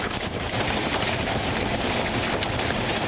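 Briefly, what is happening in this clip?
Hail falling hard on a wooden deck, concrete steps and a lawn: a steady clatter of countless small impacts with sharper clicks scattered through it, and wind buffeting the microphone.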